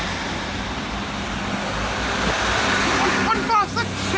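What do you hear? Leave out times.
Northern diesel multiple unit, a Class 150 coupled to a Class 156, idling at the platform with a steady low engine hum.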